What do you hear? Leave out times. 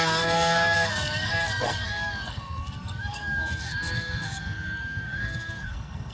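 Electric motor and propeller of a small homemade RC plane whining as it is launched and climbs away. The pitch dips and recovers with the throttle, and the whine grows fainter as the plane flies off.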